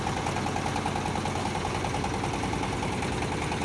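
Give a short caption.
An engine running steadily at an even speed.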